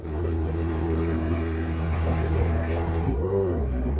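Motorcycle engine idling steadily close by, with a brief voice near the end.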